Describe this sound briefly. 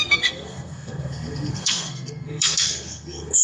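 Caged tledekan gunung singing.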